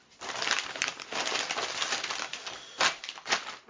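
Packaging being handled and rummaged through: a dense crinkling rustle for most of the first three seconds, then a few separate sharper crinkles.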